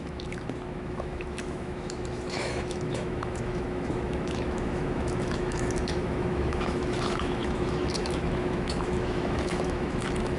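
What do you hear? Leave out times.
Eating sounds: a plastic fork clicking and scraping in a paper tray of spaghetti, with biting and chewing, over a steady background hum.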